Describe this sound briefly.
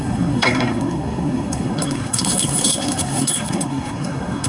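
A cat's collar tinkling in short jingling bursts as it walks.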